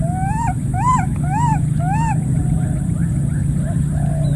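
A baby monkey calling: four short cries about half a second apart, each rising then falling in pitch, then a few fainter calls near the end, over a steady low hum.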